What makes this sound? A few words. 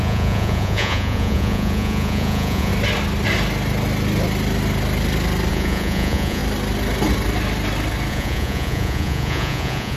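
engine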